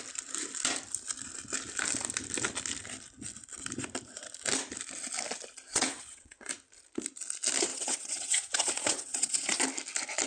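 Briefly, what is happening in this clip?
Brown packing tape and plastic wrapping being cut and torn off a cardboard parcel, with continual crinkling, rustling and sharp ripping sounds.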